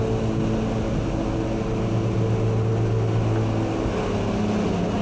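A motor running steadily: a low hum made of several held tones, some of which shift slightly in pitch.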